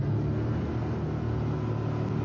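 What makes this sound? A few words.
ATV engine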